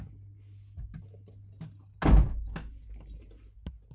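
A door shutting with a single heavy thump about two seconds in, among lighter scattered knocks and clicks.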